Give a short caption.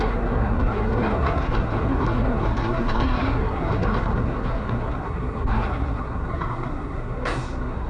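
Solaris Urbino 18 articulated city bus on the move, heard from inside the cabin.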